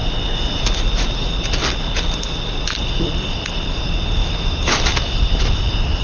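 Night insect chorus: a high chirp repeating evenly about twice a second over a steady high trill, with a few sharp clicks scattered through it.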